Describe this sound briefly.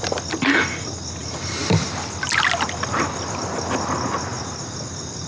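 Crickets chirping in a steady high trill, with soft water sloshing and lapping in a swimming pool and a few small clicks and splashes now and then.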